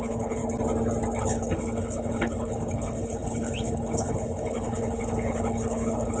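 Fishing boat's engine running steadily: a constant low rumble with a steady hum over it.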